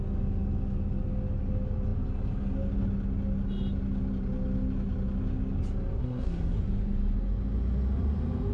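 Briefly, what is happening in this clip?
Heavy diesel earthmoving machinery running steadily with an even, unbroken engine drone, and a few faint clicks and knocks.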